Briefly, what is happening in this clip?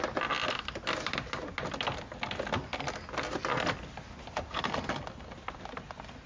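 Irregular clicks, taps and light rustling of plastic interior trim being handled and pressed into place: a C5 Corvette's center console bezel being seated around the shifter.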